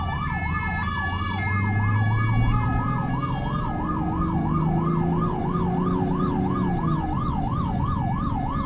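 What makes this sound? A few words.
ambulance siren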